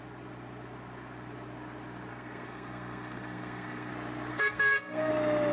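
Miniature railway locomotive running as the train approaches, its engine hum steadily growing louder, with two short loud toots on its horn about four and a half seconds in. A high tone, slowly falling in pitch, follows the horn.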